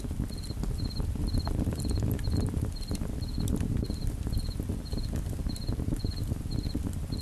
Unnamed Road, Israel - Cricket at Fireside
Stereo Recording of a cricket at our Fireside during a Hiking Trip through the Negev.